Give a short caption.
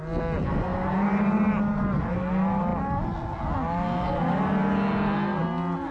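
A chorus of many overlapping animal calls, each a short rising-and-falling cry, over a steady low tone that shifts in pitch in steps.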